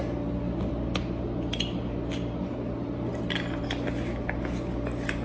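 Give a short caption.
Handheld plastic pill crusher being twisted to grind a large tablet: an irregular run of small clicks and crunches.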